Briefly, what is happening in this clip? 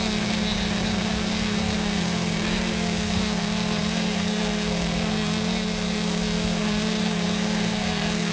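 3DR Solo quadcopter's motors and propellers humming steadily in flight, as heard from the drone's own camera.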